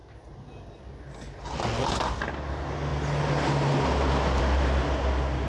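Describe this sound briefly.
Wires and insulating tape being handled on the back of an LED sign panel.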